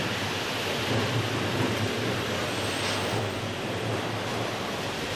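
JR East E7 series Shinkansen train running slowly past on the station tracks: a steady rumble of wheels and running gear over a low hum.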